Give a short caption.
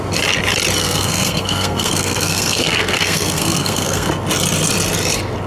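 Hot Wheels 2018 Camaro SS die-cast toy car rolled back and forth by hand across a wooden surface: a steady rolling whir from its small wheels, with a few light clicks. It runs smoothly.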